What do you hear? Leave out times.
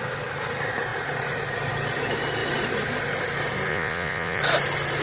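Remote-control model excavator's motor running steadily as it digs and swings its bucket.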